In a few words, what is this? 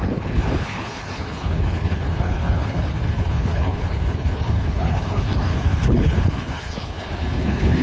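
rumble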